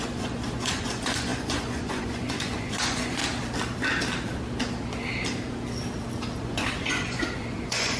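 Hand-twisted spice grinder grinding seasoning, a run of irregular small crunching clicks, with a sharper knock near the end.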